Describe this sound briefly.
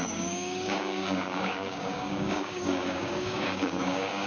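Align T-Rex 500X electric radio-controlled helicopter flying aerobatics: the rotor and motor whine rises and falls in pitch again and again as the head speed and blade load change through the manoeuvres.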